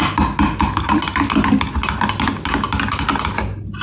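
A spoon clicking and scraping against a glass bowl as a thick mayonnaise and chili garlic sauce is stirred: a quick, uneven run of light clicks that stops just before the end.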